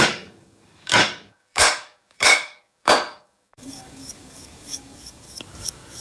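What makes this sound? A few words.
sandpaper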